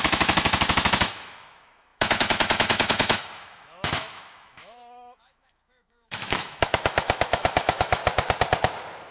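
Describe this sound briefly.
Belt-fed machine gun firing in bursts of rapid shots.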